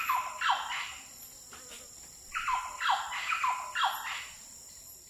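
Bird calling in two runs of about four notes each, every note sliding down in pitch, with a pause of about a second and a half between the runs. A faint steady high-pitched insect drone lies underneath.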